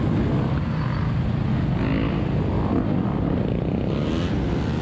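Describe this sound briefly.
Dirt bike and ATV engines running and revving as the riders ride in a group, the pitch rising and falling with the throttle.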